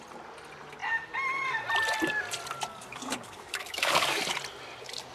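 A rooster crows once, a call of about two seconds starting just over half a second in. Water splashes and gurgles as a plastic watering can is dipped into a water tub and filled, loudest about three and a half seconds in.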